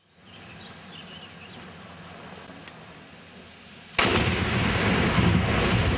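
Explosive demolition charges firing on a steel truss bridge: one sudden sharp blast about four seconds in, followed by loud continuing rumble as the structure and debris come down. Before it, only faint outdoor ambience with a few bird chirps.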